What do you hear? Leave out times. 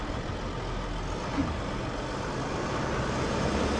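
Sprinter 4x4 van driving on a sandy dirt trail: steady engine and tyre noise.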